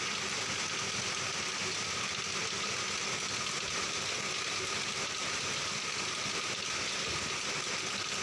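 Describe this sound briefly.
Computerized flat knitting machines running, the Feng Fan FF336CT among them: a steady mechanical noise with a constant high whine.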